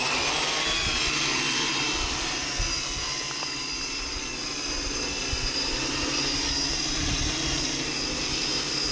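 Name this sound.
quadcopter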